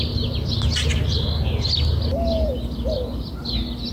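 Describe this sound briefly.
Many small birds chirping and twittering in a dense morning chorus, with lower, shorter calls now and then, over a steady low hum.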